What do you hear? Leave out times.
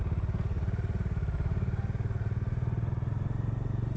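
Bajaj Dominar 400's single-cylinder engine running under way, heard from the rider's position.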